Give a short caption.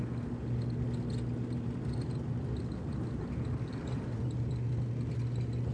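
Turboprop airliner's engine and propeller at takeoff power, heard from inside the cabin beside the propeller: a loud, steady, low propeller drone.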